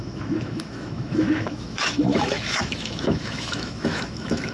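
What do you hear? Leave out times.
Dip net scooped through shallow water and lifted out, with water splashing and dripping from the mesh. It starts quietly.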